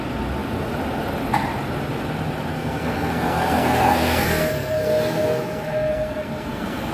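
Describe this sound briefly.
Trams running along street track among road traffic.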